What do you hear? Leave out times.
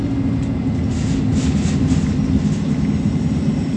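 Alexander Dennis Enviro300 single-deck bus heard from inside the saloon while driving at speed: a steady diesel engine drone mixed with road noise.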